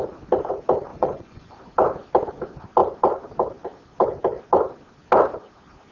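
A stylus tapping and scratching on a pen-tablet surface during handwriting, heard as a quick, irregular run of short knocks at about three a second. The loudest knock comes near the end, and the knocks stop just before it finishes.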